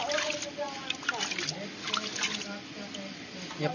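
A hand mixing flour and water into dough in a steel bowl, with scattered soft clicks from the wet mix and the bowl, while voices talk at moderate level over it.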